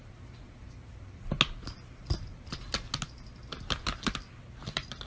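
Laptop keyboard keys clicking in an irregular run of taps, several a second, starting about a second in.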